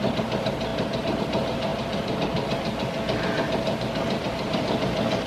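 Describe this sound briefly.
Subway train car running along the track.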